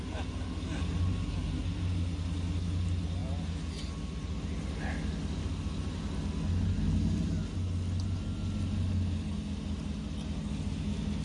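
Pickup truck engine running while the truck drives slowly, a steady low rumble that swells twice.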